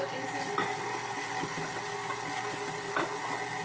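Stand mixer running steadily, its beater turning batter in the steel bowl. Two sharp knocks stand out, about a second in and near the end.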